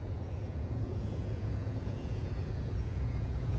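Double-stack intermodal well cars of a freight train rolling past on the rails: a steady rumble of steel wheels on track, growing slightly louder near the end.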